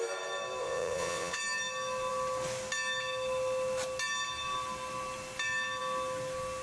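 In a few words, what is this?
locomotive bell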